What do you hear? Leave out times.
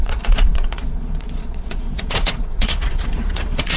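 Clear plastic wrap crinkling and crackling as gloved hands peel it off a small camera body, in irregular sharp crackles and clicks.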